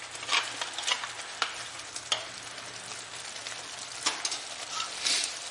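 Onion-tomato masala sizzling and bubbling in a steel kadai as it is fried down in chicken stock, with short scrapes of a wooden spatula against the pan every second or so.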